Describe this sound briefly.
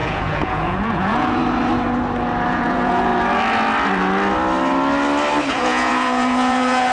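Single-seater hillclimb racing car's engine at high revs, accelerating hard up through the gears: the pitch climbs, falls sharply at each upshift and climbs again.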